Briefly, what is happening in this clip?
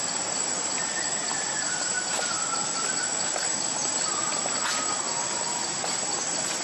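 Steady high-pitched drone of insects in forest undergrowth, with a few short, faint whistled notes and scattered light clicks.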